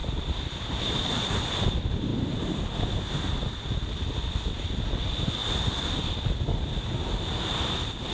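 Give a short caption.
Wind buffeting a handheld camera's microphone during a descent of a snow slope, a loud gusting rush.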